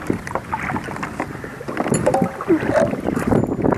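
Knocks and splashes on a sit-on-top fishing kayak as the paddler shifts and reaches over the side, with a string of short hits and the loudest knock about three and a half seconds in.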